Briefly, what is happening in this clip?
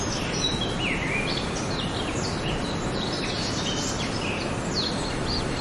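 Many short bird calls and chirps, overlapping and scattered throughout, over a steady background hiss.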